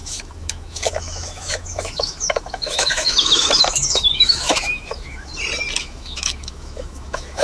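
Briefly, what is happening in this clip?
Plastic housing parts of a Stihl MSA 120 C battery chainsaw being handled and fitted back together by hand: scattered clicks, taps and light knocks of plastic, with birds chirping in the background.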